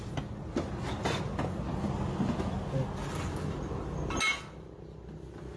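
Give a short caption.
Short metallic taps, knocks and clinks of a hammer and hand tools on a Honda Click 125 scooter's rear hub and brake parts, over a steady low hum.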